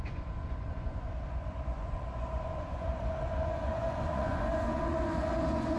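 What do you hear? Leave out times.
Freight train's diesel locomotives approaching and passing, the rumble growing louder.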